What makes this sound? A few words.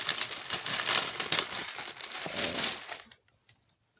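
packaging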